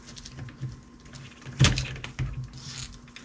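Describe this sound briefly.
Plastic RC car chassis and suspension parts being handled and set down on a workbench: irregular clicks, rattles and knocks, with a few louder thunks. A faint steady hum sits underneath.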